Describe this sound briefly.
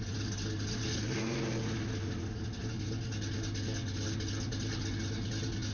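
The 350 V8 of a 1970 GMC pickup, breathing through headers, running at idle, heard at the exhaust tips.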